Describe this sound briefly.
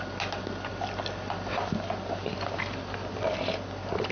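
Close-up mouth sounds of someone sipping iced milk coffee and chewing: scattered small wet clicks and smacks.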